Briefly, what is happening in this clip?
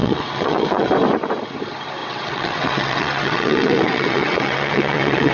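Pickup trucks driving slowly past one after another, engines running.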